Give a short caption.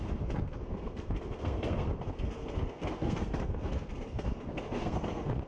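Passenger train running along the line, heard through an open carriage window: a steady loud rumble of wheels on the rails with a constant rattle and clatter.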